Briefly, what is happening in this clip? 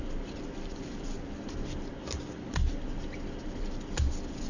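Gloved hands handling a stack of trading cards.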